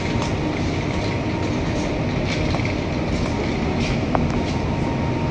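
Steady low rumble and hiss of a supermarket's background noise, with a few light clicks and knocks from a handheld phone.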